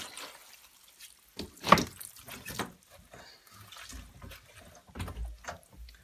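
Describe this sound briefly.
Sodden cloth nappies being lifted and handled over a plastic crate: wet fabric squelching and water dripping and splashing in irregular bursts.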